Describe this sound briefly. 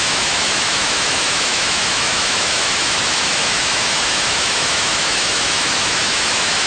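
KSLV-II 7-tonne-class kerosene/liquid-oxygen rocket engine in a hot-fire test, burning steadily: a loud, even rushing noise, strongest in the high range, with no change in level or pitch.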